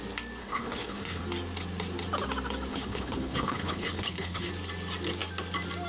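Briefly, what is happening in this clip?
Chopped garlic and onion sizzling in hot oil in a nonstick frying pan. A plastic spatula stirs them through, clicking and scraping against the pan many times.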